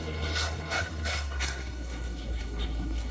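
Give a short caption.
Hot oil sizzling in a large iron kadhai.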